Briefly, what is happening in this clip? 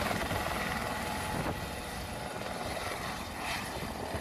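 Helicopter descending to land, its rotor and engine running without a break.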